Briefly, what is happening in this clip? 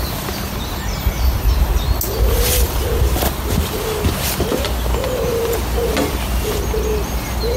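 Pigeon cooing.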